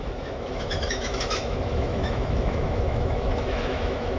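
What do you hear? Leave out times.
EMD GP9 diesel locomotive rolling slowly past, its two-stroke 567 engine droning steadily.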